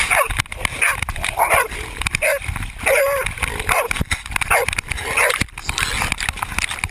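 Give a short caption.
Hunting dogs barking and yipping in a rapid run of short, repeated calls, over a low rumble.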